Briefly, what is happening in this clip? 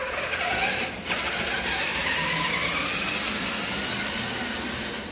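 Electric motor of a 1990 Kyosho Double Dare RC monster truck whining as it is driven in repeated bursts, the pitch rising each time it speeds up and falling away as it eases off, several times over.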